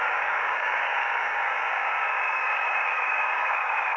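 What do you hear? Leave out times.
Honda CRF 250L's single-cylinder four-stroke engine pulling along a dirt track.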